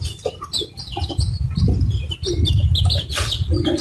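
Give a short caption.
Small flock of chickens at feed: young chicks peeping rapidly and almost without pause, hens clucking low, and beaks tapping on cardboard. Three brief louder rustles come through, likely wing flaps.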